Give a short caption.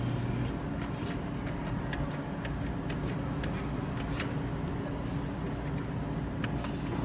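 Claw machine running.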